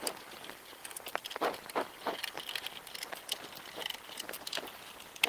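A screwdriver backing screws out of the case of a TRS-80 Model 3: a faint, irregular run of short clicks and scrapes.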